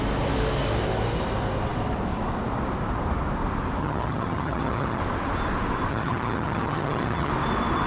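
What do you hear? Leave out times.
Steady road traffic noise, a continuous wash of passing cars.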